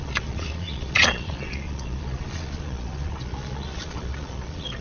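A baby monkey sucking milk from a plastic feeding bottle: soft little clicks and smacks of its mouth on the teat, with one sharper click about a second in. A steady low rumble runs underneath.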